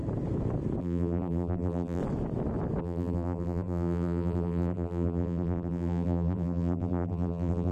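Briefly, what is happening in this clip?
Motor scooter riding steadily through traffic, its engine running under a constant low rumble of wind buffeting the microphone.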